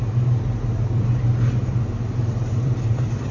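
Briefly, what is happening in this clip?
Steady low hum of commercial kitchen machinery.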